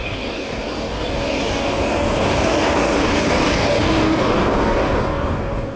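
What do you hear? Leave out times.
Wind rumbling on the microphone during an e-bike ride, with a motor vehicle passing.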